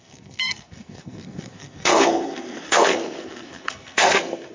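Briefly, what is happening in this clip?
Three shotgun shots in quick succession.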